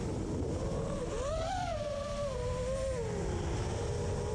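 The brushless motors and 5-inch 3D propellers of an FPV freestyle quadcopter whine, their pitch swinging with throttle. The pitch rises sharply about a second in, then falls back. A loud low rumble of prop wash and wind on the onboard camera's microphone runs underneath.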